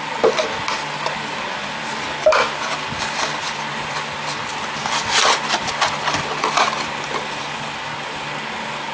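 Handling noise of a cardboard box and the Xiaomi Mi Band inside it: scattered taps and knocks of the packaging and strap, the loudest about two and a half seconds in and a cluster of clicks around six to seven seconds, over a faint steady hum.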